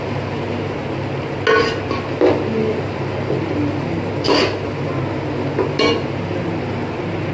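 Spoon knocking against a cooking pot four times while rice is gently mixed.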